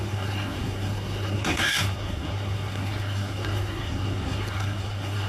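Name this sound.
spoon stirring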